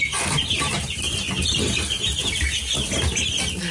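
A brooder full of nearly three-week-old chicks and ducklings, with many short, high peeps and chirps overlapping.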